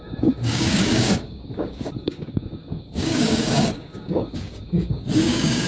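Cordless drill-driver run in three short bursts, each under a second, driving screws through plastic ceiling panels.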